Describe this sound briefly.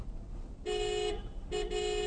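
Low road rumble inside a moving car.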